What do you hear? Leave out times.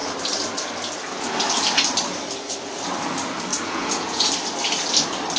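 Water poured over a Marmot down jacket, splashing and pattering on its water-repellent shell in a steady hiss with many sharp little spatters as drops hit and run off.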